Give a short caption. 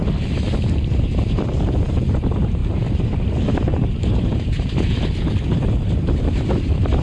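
Wind buffeting the microphone of a mountain biker's action camera, over tyre noise and frequent small knocks and rattles from the bike riding a rough, muddy grass track.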